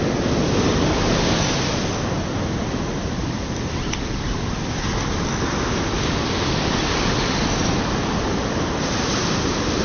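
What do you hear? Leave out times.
Ocean surf breaking and washing up a sandy beach in a steady, continuous wash of waves, with wind rumbling on the microphone.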